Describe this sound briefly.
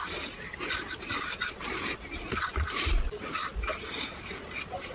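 Bristles of a paintbrush stroking and scratching across a turned wooden goblet as liquid finish is brushed on, with scattered light clicks. Short strokes come in quick succession.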